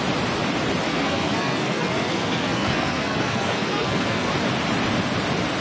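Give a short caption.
Large multi-tiered waterfall rushing steadily over rock, an even, unbroken roar of falling water.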